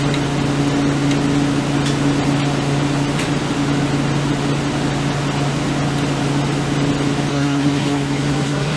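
Steady low machine hum, with a few faint light clicks in the first half.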